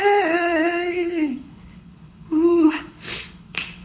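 A man singing unaccompanied, with a pitch that bends and falls away at the end of the line. After a short pause comes a brief sung note, then a breath and a single sharp click near the end.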